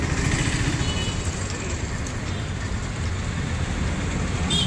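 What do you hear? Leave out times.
Busy city street traffic: a steady low rumble of passing vehicles.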